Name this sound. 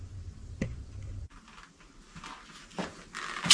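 footsteps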